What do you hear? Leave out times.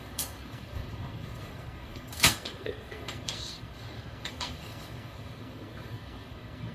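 Metal cast-removal hand tools being handled: scattered sharp clicks and clinks.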